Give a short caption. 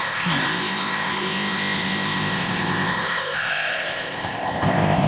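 Gasoline chainsaw running at high revs while cutting a log, its engine pitch sagging and recovering again and again as the chain loads up in the wood.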